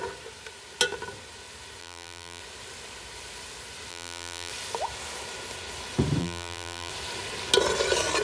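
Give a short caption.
Slotted steel spoon stirring and scraping a tomato-and-spice masala in a stainless steel pot, with quick ringing clinks against the pot and a steady sizzle of frying. The masala is being fried down to soften the tomatoes.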